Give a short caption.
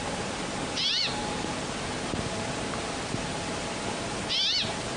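Brambling calling.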